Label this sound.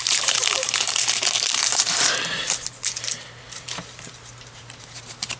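foil wrapper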